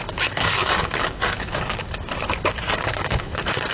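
Thin protective plastic film being peeled off the clear window of a transparent face mask: faint, irregular crackling, loudest about half a second in.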